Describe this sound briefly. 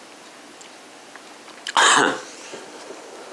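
A person coughing.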